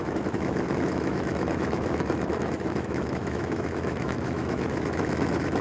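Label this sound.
race car engine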